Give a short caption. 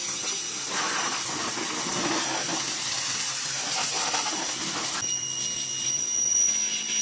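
Greenworks electric pressure washer running, its high-pressure spray hissing steadily against a pickup truck's tailgate and bed.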